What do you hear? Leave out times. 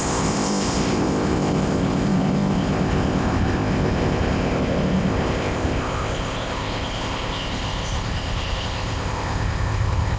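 GWR passenger train rolling slowly along a station platform: a loud steady rumble with a low hum.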